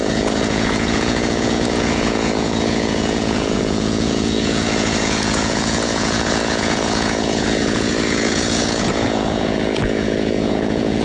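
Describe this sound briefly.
A small engine running steadily at high speed, holding one pitch.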